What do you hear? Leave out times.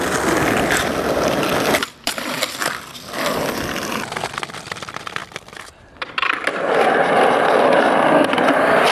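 Skateboard wheels rolling steadily over smooth pavement, with a few sharp clacks of the board against the ground.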